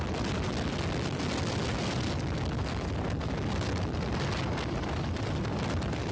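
Loud, steady wind noise buffeting a phone microphone on a motorcycle moving at highway speed, with the bike's running and road noise blended underneath.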